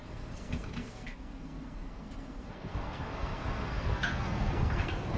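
Wind buffeting the camera microphone, a low rumble that gets stronger about halfway through, with a few light clicks and knocks of hands and gear on the crane's steel.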